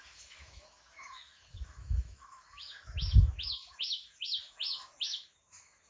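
Grey-breasted (Franklin's) prinia calling: a run of seven quick, high notes, each sliding downward, about three a second, starting about two and a half seconds in. Two low rumbles on the microphone come about one and a half and three seconds in; the second is the loudest moment.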